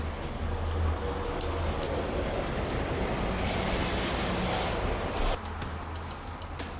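Disney Skyliner gondola cabin travelling along its cable, heard from inside: a steady low hum and rumble with a few light clicks and rattles. The noise drops suddenly about five and a half seconds in.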